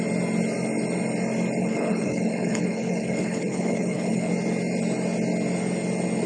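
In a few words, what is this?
hum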